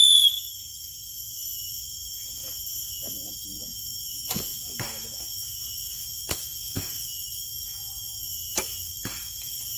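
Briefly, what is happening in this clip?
Steady, high insect chorus of crickets or cicadas.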